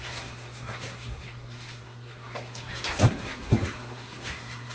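Water sloshing and splashing as a husky puppy is bathed in a tub, with two heavy thumps a half second apart about three seconds in, over a steady low hum.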